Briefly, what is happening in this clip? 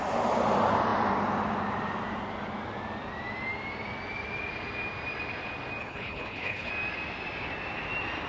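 Airplane engine running.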